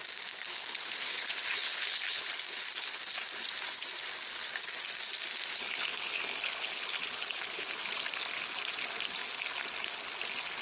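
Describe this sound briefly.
Skin-on chicken pieces sizzling in hot oil in a pan: a steady crackling hiss with fine pops.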